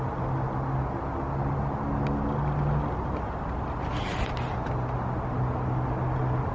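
A motor vehicle engine running with a low hum over a steady background rush, with a brief scratchy rustle a little over three and a half seconds in.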